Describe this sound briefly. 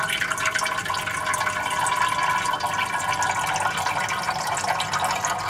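Water running and splashing steadily, with a dense patter of drips.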